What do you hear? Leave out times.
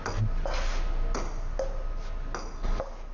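Table tennis rally.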